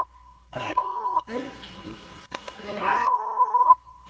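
Censor bleeps covering swear words in a recorded family argument: a steady high beep that cuts off just after the start, sounds briefly about a second in, and again for about half a second near the end, with voices between the beeps.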